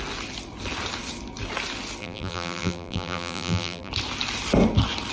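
Hands kneading a wet minced-meat stuffing in a bowl: soft, uneven squishing with small clicks, and one sharp knock just before the end.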